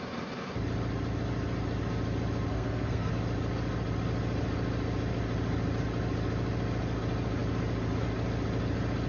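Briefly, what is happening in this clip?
John Deere 1010 crawler's diesel engine idling steadily while it warms up after starting.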